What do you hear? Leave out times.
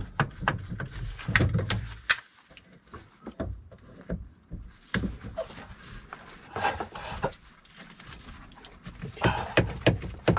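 Irregular clicks, knocks and clanks of hand tools working on a copper water pipe and its fittings, with handling noise in between.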